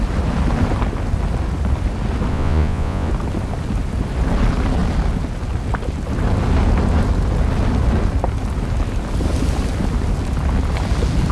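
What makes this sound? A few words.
volcano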